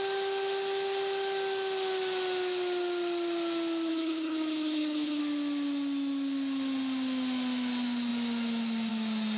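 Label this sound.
electric motor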